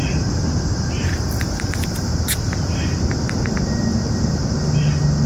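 A steady, high-pitched insect chorus, with a softer chirp repeating about once a second and a few sharp ticks scattered through.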